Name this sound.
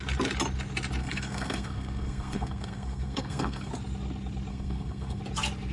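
boat engine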